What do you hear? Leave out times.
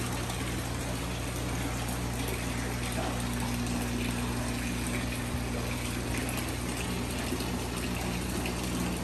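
Water from a filter return pouring and splashing steadily into a large open fish tank, over a steady low hum.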